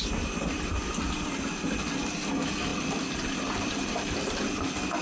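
Water running in a steady low trickle, with a brief hissy spatter right at the start.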